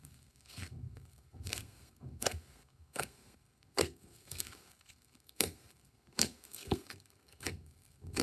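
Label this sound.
slime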